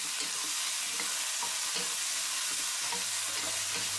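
Diced zucchini sizzling in hot oil in a nonstick wok while a wooden spatula tosses it, with short scrapes of the spatula against the pan every half second or so over a steady sizzle. A low steady hum comes in about three seconds in.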